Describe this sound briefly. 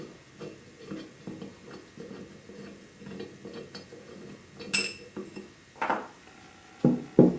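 Metal clinks and clicks as the cast-iron parts of an antique American Scale Company No. 204 woodworking vise are taken apart with a small socket ratchet and handled on a wooden workbench.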